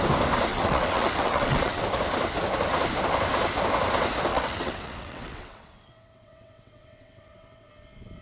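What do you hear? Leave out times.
Keikyu electric trains passing over a level crossing at speed, their wheels clattering on the rails.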